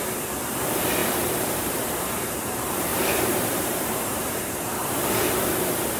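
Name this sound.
rowing machine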